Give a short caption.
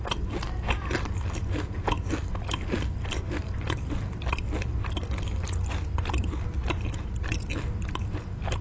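A person chewing crunchy baked pastries close to the microphone.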